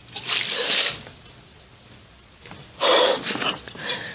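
A pot of ice water tipped over a woman's head, splashing about half a second in, then loud gasps from the cold about three seconds in.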